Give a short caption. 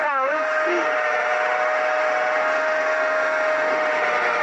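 Honda PA50II Hobbit moped's small two-stroke engine running steadily while riding, with its pitch wavering briefly a few times.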